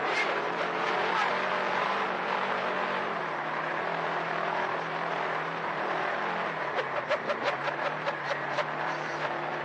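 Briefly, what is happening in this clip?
Polaris RZR 1000 side-by-side's parallel-twin engine running at a steady cruising pace, heard from inside the cab, its note dipping and picking up again a few times along with tyre and rattle noise.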